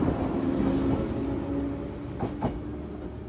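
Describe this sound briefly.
A 115 series electric multiple unit pulling away and accelerating past: its motors hum with a pitch that slowly rises, and its wheels click over rail joints.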